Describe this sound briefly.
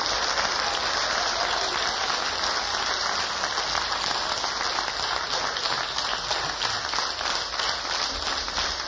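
Audience applauding.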